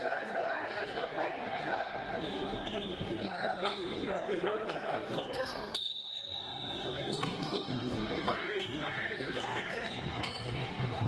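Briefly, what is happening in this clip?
Indoor basketball game: a ball bouncing on the hardwood court amid players' and onlookers' voices, echoing in a large gym.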